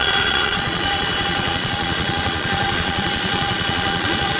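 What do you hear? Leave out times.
CH-47 Chinook helicopter heard from inside, its twin turbine engines giving a steady whine of several high tones over the rotor noise.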